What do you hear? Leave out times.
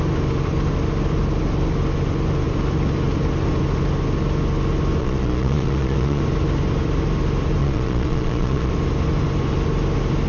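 Helicopter in steady flight, its engine and rotor making a loud, even drone with a steady higher whine.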